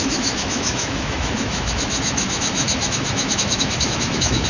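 Gray colored pencil shading on paper: faint, quick, even back-and-forth scratching strokes.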